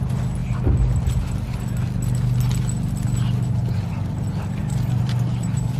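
Two Yorkshire terriers on leashes moving and sniffing about in grass, with scattered small clicks and rustles over a steady low hum.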